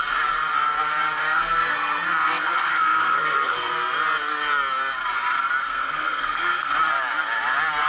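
Motocross bike engine running hard, its pitch rising and falling over and over as the throttle is worked, with other motocross bikes' engines running close alongside.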